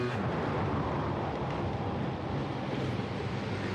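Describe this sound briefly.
Yamaha Jog ZR Evolution scooter engine running while the scooter is ridden, under steady noise from wind and the road.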